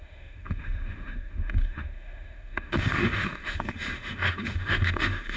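Handling noise and wind on an action camera's microphone while riding a bicycle: a low rumble with scattered knocks, turning louder and busier with rapid knocks and rustling about two and a half seconds in as the camera is swung around.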